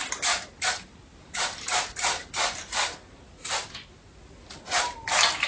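Damp hair being handled and twisted into curls: short rustling strokes at irregular intervals, about two or three a second, in an echoey small bathroom.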